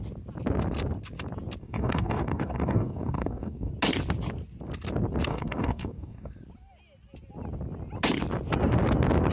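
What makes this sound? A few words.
rifle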